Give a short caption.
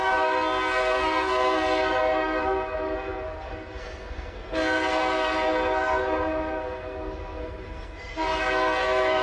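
Freight train's locomotive horn sounding a series of blasts.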